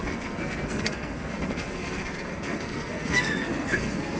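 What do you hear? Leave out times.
TGM6V diesel shunting locomotive rolling slowly along a worn industrial branch line.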